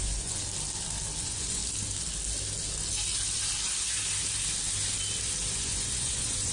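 Masala-coated king fish steaks sizzling in hot shallow oil on a flat tawa. About three seconds in, a second steak is laid into the oil and the sizzle flares up louder and brighter for a second or two before settling back to a steady fry.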